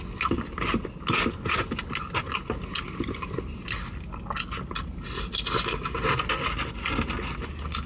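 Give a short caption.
Close-miked mouth sounds of a person eating noodles: wet chewing with many small lip smacks and clicks.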